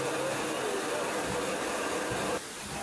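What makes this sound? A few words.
steam locomotive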